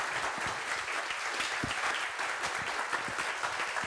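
Audience applauding steadily, many people clapping at once at the close of a talk.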